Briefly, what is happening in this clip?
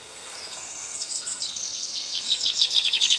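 Songbirds chirping and singing.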